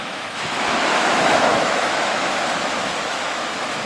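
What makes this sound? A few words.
sea waves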